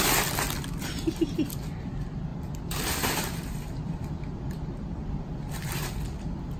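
Plastic air-pillow packing film crinkling and rustling under kittens' paws, in three short bursts: at the start, about two and a half seconds in, and about five and a half seconds in, over a steady low hum.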